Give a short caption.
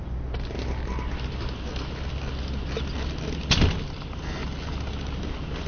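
telemax tracked robot climbing down metal stairs.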